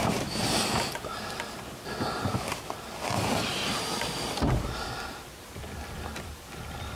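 Handling noise of a handheld camcorder being jostled: rustling and knocks while the picture shakes, with one sharp bump about four and a half seconds in, then quieter.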